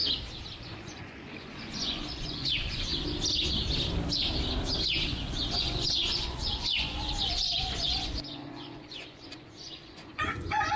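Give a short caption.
Chickens clucking and calling, with rapid high chirps throughout.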